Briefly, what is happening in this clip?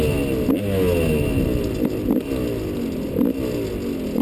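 KTM 200 EXC's single-cylinder two-stroke engine, heard close from on board the bike, its revs rising and falling again and again.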